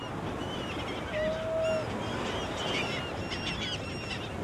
C., Boulevard Turístico Bording, Progreso, Yuc., Mexique - Progresso - Plage
Progresso - Mexique
Ambiance plage
Yucatán, México